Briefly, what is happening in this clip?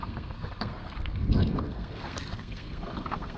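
Kayak paddle strokes dipping and splashing in the water, repeating steadily over a continuous low rumble.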